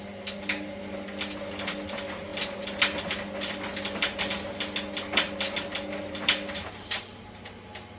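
A 2014 Indesit washer-dryer's motor running in a steady hum, with many irregular sharp clicks over it. The hum stops about six and a half seconds in, followed by one last click.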